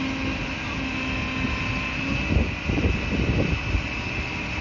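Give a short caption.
Fire engines' diesel engines running steadily, with a constant high whine over the engine noise.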